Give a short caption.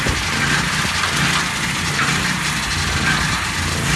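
Lucas Mill swing-blade portable sawmill running, its engine-driven circular blade sawing through a log.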